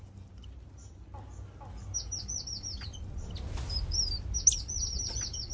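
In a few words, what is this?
chirps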